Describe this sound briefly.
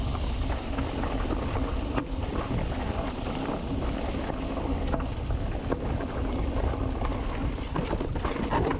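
Mountain bike riding fast down a dirt singletrack: wind buffeting the camera microphone over the rumble of tyres on dirt, with scattered knocks and rattles from the bike over the bumps.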